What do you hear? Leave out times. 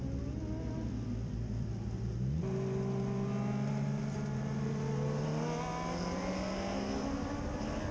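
Mod Lite dirt track race car's engine, heard from inside the cockpit.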